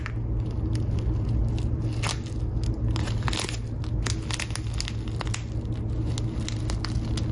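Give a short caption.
Clear plastic zip-top bag of loose-leaf tea crinkling in the hands as it is turned and squeezed, in scattered sharp crackles over a steady low hum.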